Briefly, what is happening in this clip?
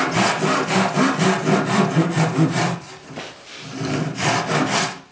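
Japanese pull saw (Gyokucho RazorSaw) ripping down a tenon cheek in a block of Sipo (African mahogany), rapid rhythmic saw strokes in several runs with short pauses between.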